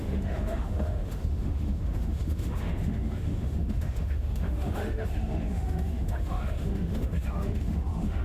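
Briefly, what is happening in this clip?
Steady low rumble of a moving bus, heard from inside the cabin, with indistinct voices over it.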